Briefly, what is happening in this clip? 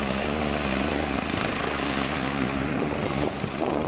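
Agusta A109E Power twin-turbine helicopter taxiing on the ground.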